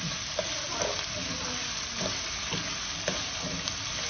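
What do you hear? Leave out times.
Rice and chopped onion sizzling steadily in hot oil in a stainless steel pot while being sautéed, with light scrapes and clicks from a wooden spoon stirring against the pan.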